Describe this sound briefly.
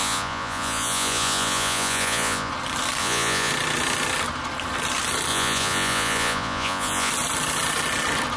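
Sandpaper rubbing against the inside of a wooden bowl spinning on a wood lathe.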